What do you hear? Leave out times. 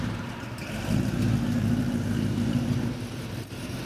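Ford Mustang station wagon's engine running at idle in a rumble, its revs rising and falling in several short throttle blips.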